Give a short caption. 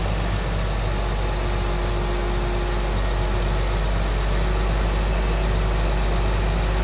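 Bucket truck's engine running steadily at idle, a loud, even low drone.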